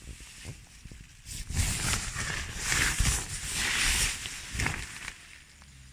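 Rustling and scraping of tent fabric as someone pushes out through the door flap, in several loud bursts over a couple of seconds with a few soft knocks, then dropping to a low hiss.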